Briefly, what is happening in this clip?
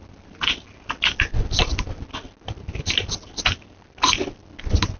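Close-miked chewing and mouth sounds of a person eating rice and chicken curry by hand: quiet, irregular clusters of short wet clicks and crunches with brief pauses between.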